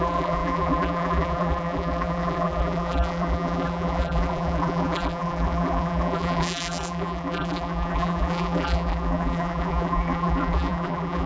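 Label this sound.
passenger train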